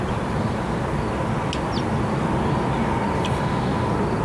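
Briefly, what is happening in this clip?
Steady outdoor background noise with a few faint, short clicks and chirps scattered through it.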